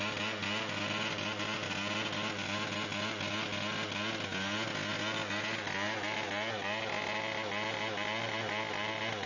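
Keeway LC scooter's liquid-cooled two-stroke engine revved hard, the revs rising and falling in quick blips.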